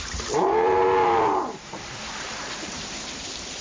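Water in a sauna making a steady rain-like hiss, louder at the very start. About a second in, a short pitched tone rises and falls over roughly a second.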